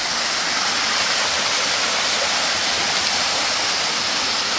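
Steady rush of water from a small stream tumbling over little cascades.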